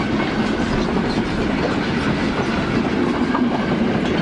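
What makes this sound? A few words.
freight train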